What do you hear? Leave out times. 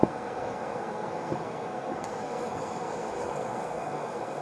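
A steady background hum with a handful of short, sharp clicks and knocks from handling a USB-rechargeable electric arc lighter and a candle stub while the arc is held to the wick.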